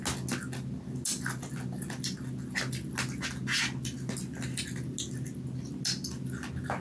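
Eating sounds up close: chewing and mouth smacks, with a plastic spoon and fork scraping and clicking in a plastic takeaway tray. They come as a string of short sharp clicks over a low steady hum.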